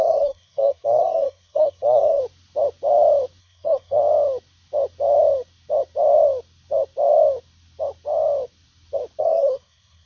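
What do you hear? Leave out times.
Spotted dove giving its bow-coo display call ('gù').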